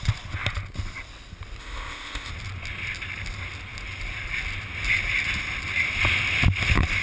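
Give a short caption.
A snowboard sliding and carving down softened spring snow.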